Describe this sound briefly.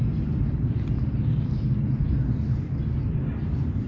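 Steady low outdoor rumble.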